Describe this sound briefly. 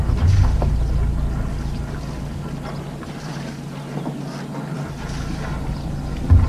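Wind gusting on the microphone over a steady low hum, with a few sharp knocks and clicks of deck gear and mooring lines as a sailboat is made fast to a finger pontoon.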